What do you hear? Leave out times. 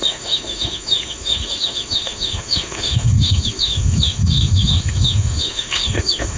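Outdoor rural ambience: a dense, rapid high chirping of birds with chickens clucking, over a steady high-pitched hiss. Soft, low chewing sounds from a man eating rice by hand come and go.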